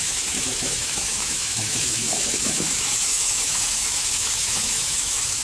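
Steaks sizzling in oil on the grill plate of an electric grill pan: a steady high hiss, with a few faint knocks about a half to two and a half seconds in.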